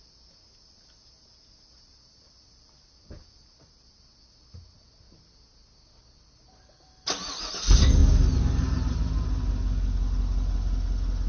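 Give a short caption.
Crickets chirping.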